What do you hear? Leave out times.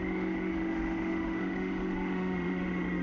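Suzuki DR-Z400 supermoto's single-cylinder four-stroke engine running at road speed, its pitch rising and falling gently with the throttle through the bends, with wind rush underneath.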